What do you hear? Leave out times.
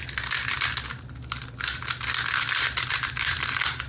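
Square-1 puzzle being turned fast.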